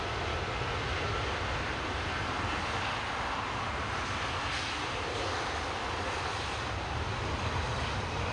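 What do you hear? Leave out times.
Twin jet engines of a Turkish Airlines Airbus A330 on the runway.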